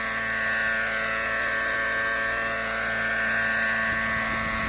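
Radio-controlled model helicopter hovering, its engine and rotor making a steady high-pitched whine that wavers slightly in pitch.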